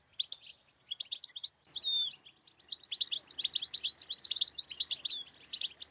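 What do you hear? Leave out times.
European goldfinch singing: long runs of rapid, high twittering, broken by a few short pauses.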